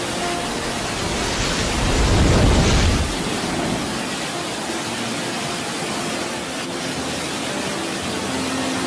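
Steady rushing of a waterfall, swelling louder with a deep rumble for a couple of seconds about a second in.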